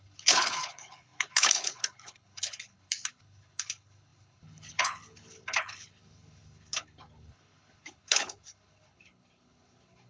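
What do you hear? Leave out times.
Clatter of a CRT television's circuit board and plastic chassis being pried and pulled loose by hand: a string of sharp clicks, snaps and rattles. A low steady hum runs underneath.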